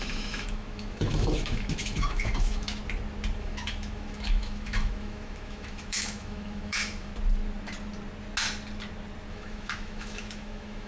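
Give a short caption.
Screwdriver and hands working on a vintage clamp meter's plastic case and meter movement: scattered clicks, taps and knocks with a few short scrapes as screws are turned and parts are lifted out. A faint steady hum runs underneath.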